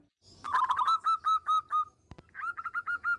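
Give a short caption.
Zebra dove (perkutut) singing in full voice.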